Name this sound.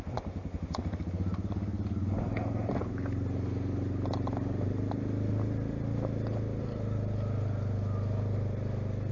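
engine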